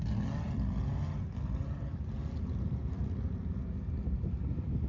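Off-road vehicle engine running, a steady low rumble.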